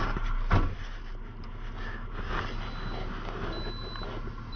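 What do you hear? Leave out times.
A vehicle engine runs steadily.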